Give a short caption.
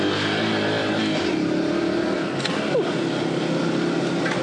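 Aveta Ranger Cub Cross 115's single-cylinder four-stroke engine running steadily as the bike is ridden. The engine speed rises and falls with the throttle, and there are a few sharp knocks.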